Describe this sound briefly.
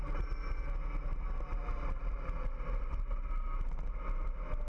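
Kawasaki ZX-14R's 1441 cc inline-four engine pulling along the road.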